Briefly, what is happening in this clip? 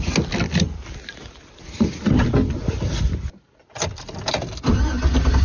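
Rustling and knocks of getting into a vehicle.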